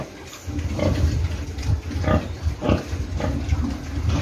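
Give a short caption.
Young grower-stage fattener pigs eating side by side at a trough.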